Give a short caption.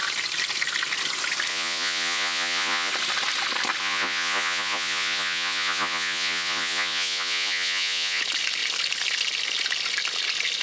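A whole stingray deep-frying in hot oil in a steel wok: a loud, steady crackling sizzle with a dense spatter of small pops.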